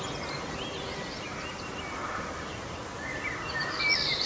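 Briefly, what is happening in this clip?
Outdoor ambience: a steady background hiss with small birds chirping on and off.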